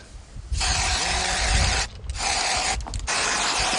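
Three steady hissing bursts, one after another, each about a second long, with sharp starts and stops.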